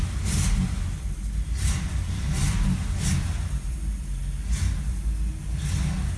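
A 1962 Cadillac's 390 cubic-inch V8 running just after a hard cold start, uneven and rising and falling under the throttle as it warms up, with sharp puffs about every half second or so.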